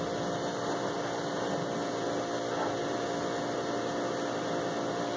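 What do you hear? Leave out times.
Stihl RE 109 electric pressure washer running steadily under load: a constant motor hum with the hiss of the high-pressure water jet as the lance sprays a car's wheel.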